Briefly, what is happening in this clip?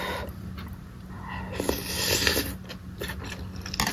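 Close-up chewing of crunchy food.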